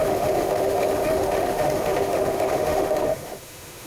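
Janome Memory Craft computerised sewing machine stitching through layers of cotton fabric at a steady, even pace, then stopping a little over three seconds in.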